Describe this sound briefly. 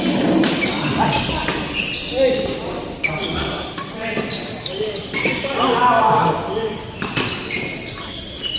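Badminton racket strikes on a shuttlecock during doubles play: short sharp hits come irregularly throughout, echoing in a large hall, with voices of people talking in the background.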